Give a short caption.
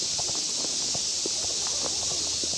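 Outdoor park ambience: a steady high hiss with distant people's voices and short calls scattered through it, and footsteps on a paved path.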